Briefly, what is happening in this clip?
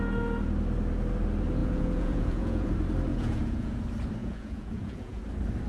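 Engine of a small flatbed truck hauling a mini excavator, running steadily as it creeps down a narrow lane.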